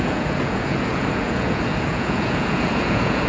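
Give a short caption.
Steady outdoor background noise, an even rushing hiss with no distinct events, like wind and surf.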